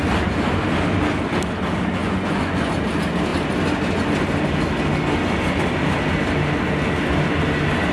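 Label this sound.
freight train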